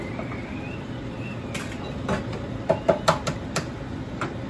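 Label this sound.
frying eggs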